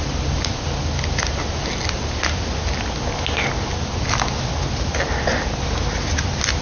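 Handling noise of a tire plug insertion tool as a tacky rubber repair plug is threaded through its eye: scattered light clicks and rubbing about once a second, the sharpest near the end, over a low steady hum.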